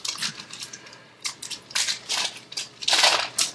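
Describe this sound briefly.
A Bowman Chrome baseball card pack being opened and handled.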